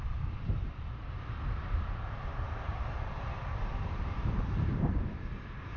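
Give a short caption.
Wind buffeting the microphone in a gusty low rumble, with a faint steady drone of a distant engine.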